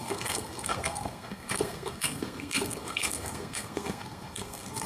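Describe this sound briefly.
A person eating rice and curry with his fingers: quiet chewing, with many short, irregular clicks.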